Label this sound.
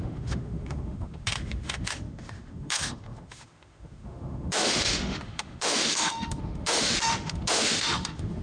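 rifle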